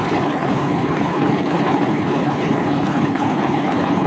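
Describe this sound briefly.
Fire engine's diesel engine running steadily, a loud drone with a low hum.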